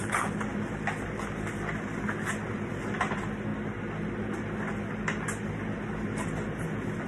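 Scattered light crinkles and taps as a rolled paper poster is handled, over a steady low hum.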